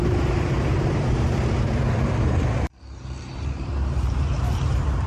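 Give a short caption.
Steady road traffic noise from a busy seaside road below.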